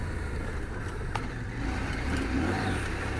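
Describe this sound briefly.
CF Moto 800MT Touring's 799 cc parallel-twin engine running steadily at low speed as the motorcycle rides over a rocky, rough dirt track.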